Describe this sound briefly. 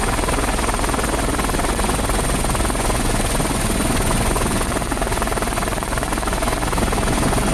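Steady helicopter engine and rotor noise, heard from aboard, with no change in level.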